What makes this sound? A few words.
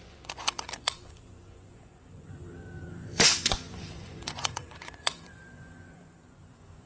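air rifle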